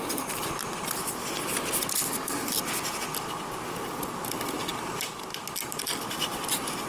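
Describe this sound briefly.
Small clicks and short scrapes of plastic parts being handled: a flat ribbon cable being worked against its circuit-board connector and the plastic clock case, scattered and irregular.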